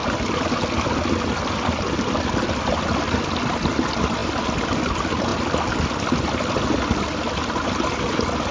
göhren, strandpromenade: wasserbecken - the city, the country & me: water basin, trick fountains
drain of a water basin
the city, the country & me: october 2, 2010